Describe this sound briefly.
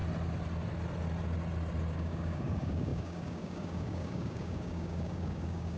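Tracked rice combine harvester's diesel engine running steadily at working speed, with the clatter of its cutting and threshing gear over a deep, even engine hum.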